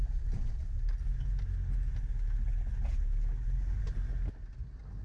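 A 4x4's engine running at low speed, heard from inside the cabin as a steady low drone, with scattered knocks and rattles as it jolts along a rough dirt track. The drone dips briefly about four seconds in, then picks up again.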